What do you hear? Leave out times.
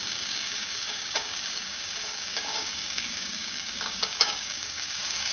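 Meat sizzling and frying on a hot grill plate: a steady high hiss, with a few sharp clicks scattered through it.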